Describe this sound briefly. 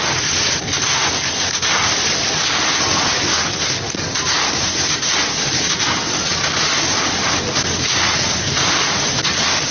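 Gritty sand shapes being squeezed and crumbled in the hands, a continuous dense crunching and crackling with grains trickling, played back sped up.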